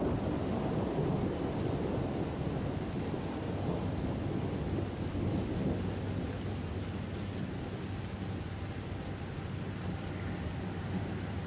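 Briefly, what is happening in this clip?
Thunder over steady rain.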